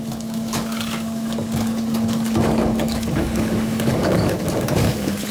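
Garbage truck compactor packing trash in the hopper. A steady hydraulic hum runs throughout, and from about halfway in there is loud crunching and cracking as bags and items are crushed.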